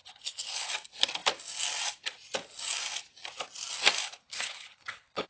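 A small switch contact being rubbed back and forth on fine sandpaper by hand, a series of quick scratchy strokes that stop about five seconds in. The sanding cleans pitting and burn off contacts that have been arcing.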